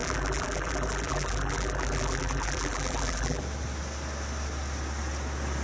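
Fishing boat's engine running steadily underway, with the rush of water from its wake.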